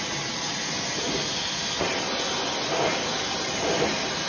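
Hair dryer blowing air through wet hair, a steady rushing hiss with slight swells about once a second.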